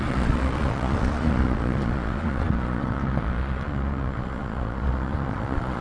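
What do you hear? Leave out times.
Street ambience of road traffic: a steady rumble and hiss of cars on the road.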